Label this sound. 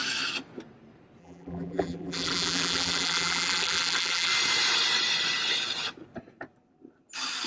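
cordless drill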